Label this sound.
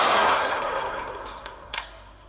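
bang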